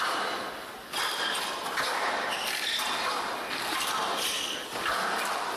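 Squash rally: the ball is struck by rackets and smacks off the court walls about once a second, with short squeaks of shoes on the court floor, echoing in a large hall.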